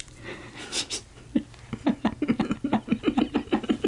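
A woman's held-in laughter building into fast, breathy giggles that grow louder toward the end.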